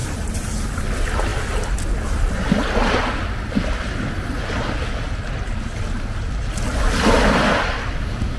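Small waves washing up a pebble shore, swelling about two and a half seconds in and again, more strongly, near the end, over a low steady rumble.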